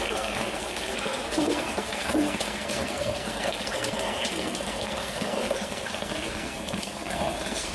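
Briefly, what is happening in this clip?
Water splashing and trickling as hands wash a wet pug's face, with a few small sharp splashes or knocks.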